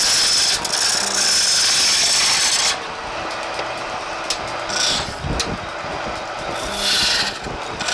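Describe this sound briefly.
Wooden charpai leg being turned on a belt-driven wood lathe: a hand-held chisel scrapes and cuts the spinning wood in repeated bursts over the lathe's steady running.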